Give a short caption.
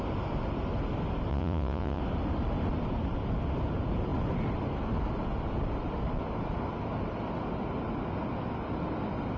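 Steady, loud noise of wind buffeting the microphone, mixed with ocean surf.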